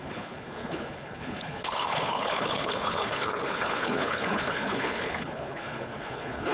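Hot water gushing from a train carriage's stainless-steel drinking-water dispenser tap into a glass for about three and a half seconds, starting and stopping abruptly. A single sharp knock follows near the end.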